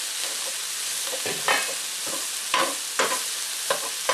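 Italian sausage and mushrooms sizzling steadily in a frying pan, with a metal spoon scraping and knocking against the pan several times as the meat is stirred and broken up.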